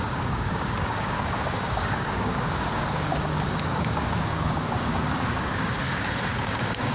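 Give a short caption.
Small propeller airplane's engines running at takeoff power.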